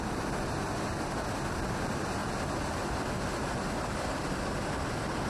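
Small mountain waterfall cascading into a rock pool, a loud, steady rush of water.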